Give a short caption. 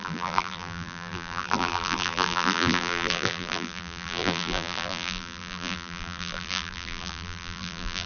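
Water splashing and trickling in short irregular splashes as a hooked rainbow trout is played in close to the bank.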